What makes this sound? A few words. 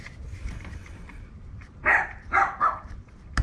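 dog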